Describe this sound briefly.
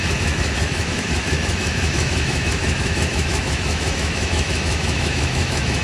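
Steady low rumble of road traffic.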